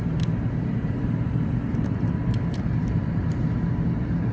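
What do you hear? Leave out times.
Airbus A380's Rolls-Royce Trent 900 jet engines heard from inside the passenger cabin: a steady low drone with a faint high steady tone over it.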